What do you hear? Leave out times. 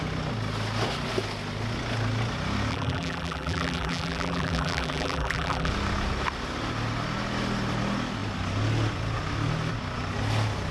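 Nissan Patrol 4WD's engine running at low revs, the note rising and falling as it crawls through a deep rut, with a few short knocks along the way.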